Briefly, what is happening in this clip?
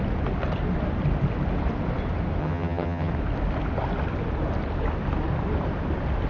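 Outdoor wind and sea ambience: a steady rush with a low rumble of wind on the microphone.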